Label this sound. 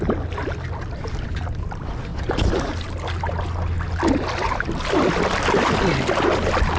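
water splashing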